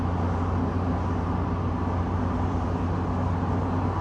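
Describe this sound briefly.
Mazda Miata's four-cylinder engine running while driving with the top down, under steady wind and road noise.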